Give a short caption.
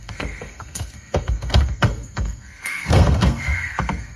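Crows cawing over and over.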